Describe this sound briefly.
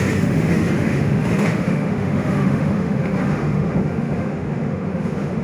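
Passenger train passing close over a railway bridge.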